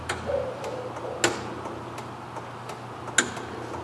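Switches for a wrecker's roof light bar clicking as the lights are tried: a few sharp clicks, the loudest about two seconds apart, with fainter ticks between, over a steady low hum.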